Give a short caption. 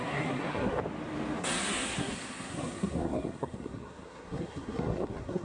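Passenger coach wheels clattering over rail joints and points, heard through the open window of a moving express train, with a busy, uneven clickety-clack.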